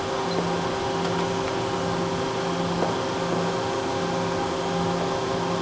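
Ohtori FTV-500HV five-axis machining center milling a wheel-shaped metal part under coolant: a steady hum and hiss with a low tone that pulses about every three-quarters of a second.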